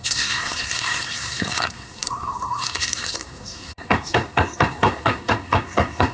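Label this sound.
cleaver chopping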